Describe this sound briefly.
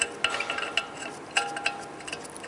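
Steel hub bolts clinking lightly against the wheel hub and steering knuckle as they are threaded back in a few turns by hand. The clinks are scattered and each rings briefly.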